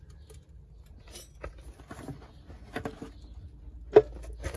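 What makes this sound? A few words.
car jack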